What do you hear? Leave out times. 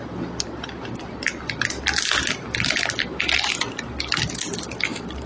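Kinder Joy egg being unwrapped by hand.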